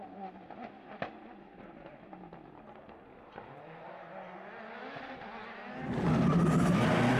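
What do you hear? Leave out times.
Two World Rally Cars on a tarmac stage, each running a turbocharged four-cylinder engine. First a Citroën C3 WRC accelerates away, its engine note climbing and dropping through quick gear changes before fading.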